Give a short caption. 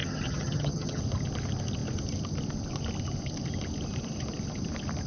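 Small boat under way: a motor running steadily with a low hum, and water noise around the hull.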